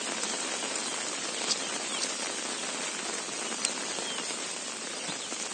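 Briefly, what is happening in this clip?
Monsoon rain falling on an umbrella held overhead and on the wet field around it: a steady hiss dotted with sharp drop ticks.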